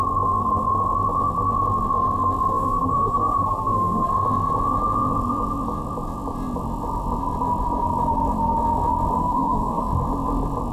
Soundscapes > Other
Random Generic Sci-Fi Ambience
Randomly decided to mess with Audacity, resulting in this. Do with it what you will.